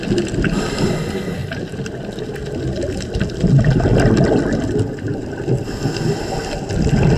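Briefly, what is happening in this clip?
Underwater recording: a muffled low rumble of water moving and surging, swelling and fading.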